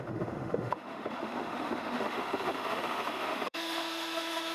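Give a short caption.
Countertop blender running on a spinach protein smoothie.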